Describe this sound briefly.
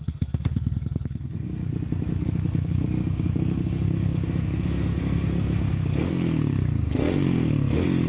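Bored-up Yamaha Byson (FZ16) single-cylinder four-stroke motorcycle engine running loud through a short aftermarket DBS exhaust. It idles steadily.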